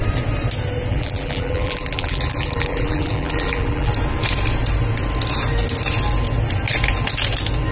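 Plastic ramen flakes sachet crinkling and tearing open, then crinkling in quick crackles as it is squeezed and shaken out. The crackles are loudest just after the start and again about seven seconds in.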